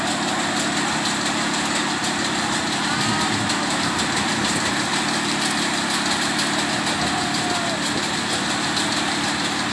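An engine running steadily, a dense, unchanging drone, with a few faint voices over it.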